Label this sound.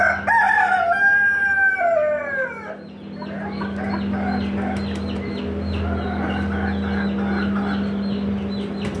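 rooster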